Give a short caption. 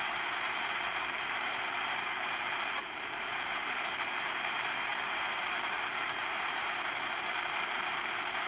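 uSDX (uSDR) shortwave transceiver receiving on the 40-metre band in single sideband, putting out a steady hiss of band noise while it is tuned, with no station heard.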